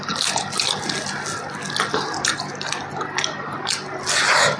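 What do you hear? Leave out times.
Close, wet eating sounds: irregular chewing, lip smacks and small mouth clicks as mouthfuls of fish biryani are eaten, with fingers squishing and scooping the rice.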